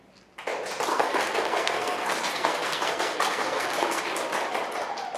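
Audience applauding: many hands clapping, starting abruptly about half a second in and tapering off near the end.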